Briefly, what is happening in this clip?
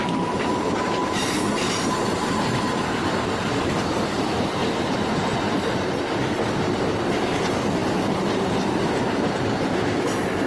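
A train on track, growing steadily louder as it nears and passes, its wheels rumbling and clicking over the rails.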